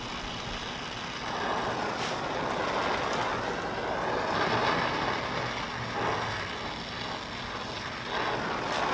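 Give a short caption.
Oxy-acetylene brazing torch with a small zero tip burning with a steady hiss while a copper refrigerant line on a window air conditioner is brazed. The hiss swells and dips slightly.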